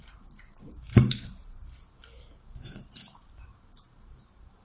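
Chopsticks clicking and scraping in a ceramic bowl as they pull apart a sticky-rice pork zongzi, with soft chewing sounds; one louder knock about a second in.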